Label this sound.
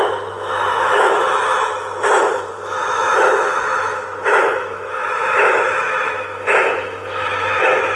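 model steam locomotive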